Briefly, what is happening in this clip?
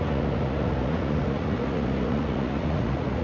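Skid-steer loader engine running steadily at working revs while it pushes a rubber-tire scraper through the manure alley of a barn.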